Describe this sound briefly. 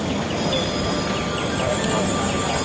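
Outdoor ambience: a steady background hiss with thin, steady insect tones and a few short high chirps.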